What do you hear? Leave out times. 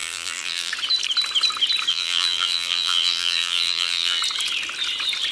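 Water trickling steadily.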